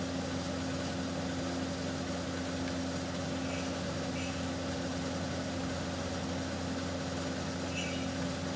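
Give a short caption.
Steady low machine hum, like a fan or motor running.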